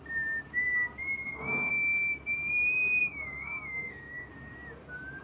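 A woman whistling softly through pursed lips: one clear note that climbs slowly, holds, then wavers back down, stopping a little over four and a half seconds in.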